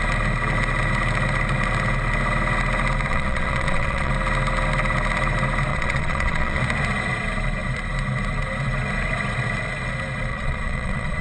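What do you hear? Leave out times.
Engine of the vehicle carrying the camera, running steadily as it travels along the road, heard up close.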